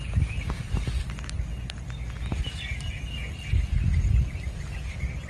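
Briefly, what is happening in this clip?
Outdoor ambience that begins a moment in after a brief silence: insects and birds chirping faintly over an uneven low rumble, with a few sharp clicks.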